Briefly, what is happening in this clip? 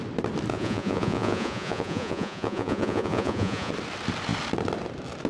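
Fireworks display going off.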